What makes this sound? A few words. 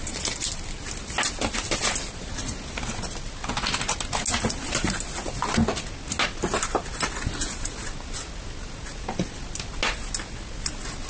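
plastic packaging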